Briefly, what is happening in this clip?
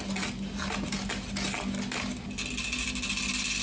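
Wire whisk mixing flour and other dry ingredients in a plastic bowl: quick irregular clicks and taps of the wires against the bowl.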